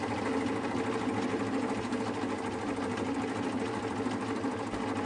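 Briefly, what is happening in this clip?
Hydraulic press running with a steady mechanical hum as its ram lowers slowly.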